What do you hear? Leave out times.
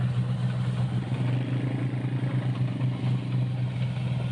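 1550 rice combine harvester's engine running steadily as the machine drives along the road, a loud, even low drone.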